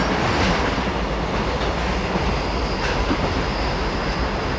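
A long freight train of container flat wagons running past, its wheels making a steady rolling rattle on the rails. A thin, steady high tone comes in about halfway through.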